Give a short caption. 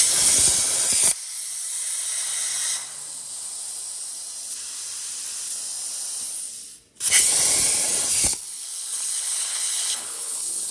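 CNC plasma cutter torch, run from a Hypertherm 45 plasma power source, cutting holes in thin mild steel plate: a steady hiss of the plasma arc and air.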